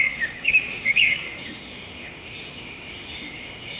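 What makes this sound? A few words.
songbird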